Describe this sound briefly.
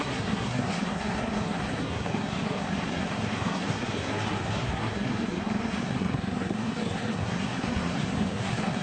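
A working wood chipper and an excavator running steadily together.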